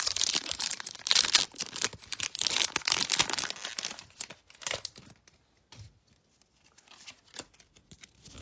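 Foil wrapper of a Pokémon card booster pack being torn open by hand, crinkling and tearing for about four and a half seconds, then only a few faint rustles and taps.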